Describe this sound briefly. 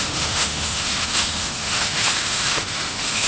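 Gloved hand squishing and slapping raw chicken pieces in a wet batter of egg and cornstarch in a metal bowl.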